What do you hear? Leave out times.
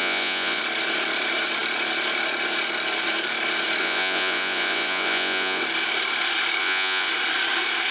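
Mini lathe running with a small cutter spinning in its chuck, milling a slot in a shell holder that is fed into it by hand. It makes a steady motor and gear whine of many even tones.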